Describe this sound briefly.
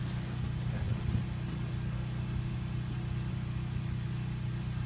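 A motor or engine running steadily, a constant low hum.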